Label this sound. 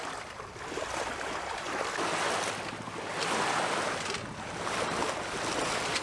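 boat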